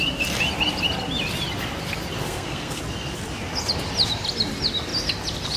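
Small birds chirping and singing in quick, high, warbling notes, in two spells: one in the first second or two and another from about four seconds in, over a steady outdoor background hum.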